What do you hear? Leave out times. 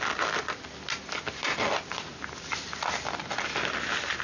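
A pink faux-leather zipper coin purse being handled close up. First a few light taps.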